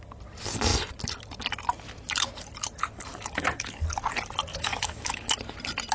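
Close-miked chewing of a piece of bunmoja dangmyeon, a thick, chewy glass noodle in spicy sauce. A louder wet sound comes about half a second in, then a run of sticky, irregular mouth clicks.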